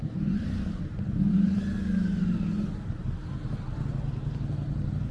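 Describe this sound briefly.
Steady city street traffic rumble.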